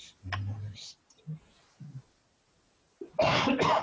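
A person coughs twice in quick succession near the end, two short loud bursts. Faint, low voice sounds come earlier, about half a second in.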